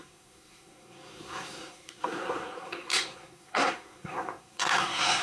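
Small objects handled and set down on a wooden desk: a few sharp clicks and knocks and a brief rustle, starting about one and a half seconds in.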